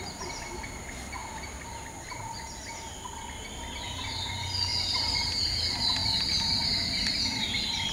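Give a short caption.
Birds chirping and twittering in bursts over a steady, high-pitched insect drone.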